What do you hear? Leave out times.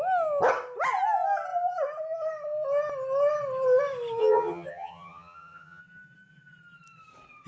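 White German Shepherd howling in four long bouts, each wavering and sliding down in pitch, in answer to a siren whose rising and falling wail shows in the gaps between the howls.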